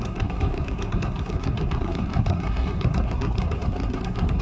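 Small outboard motor running steadily at low trolling speed, pushing the boat slowly along.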